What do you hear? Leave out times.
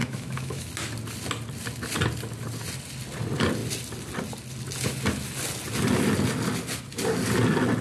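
Unpowered dummy model locomotive, a handmade ABS CC201, rolled by hand along model railway track: its wheels make a low rumble on the rails that swells and fades as it is pushed, with scattered clicks.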